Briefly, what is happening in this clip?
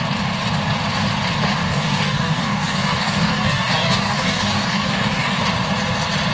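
Tractor engine running steadily under load while driving a Massey Ferguson baler in straw: a continuous mechanical drone with no pauses or changes.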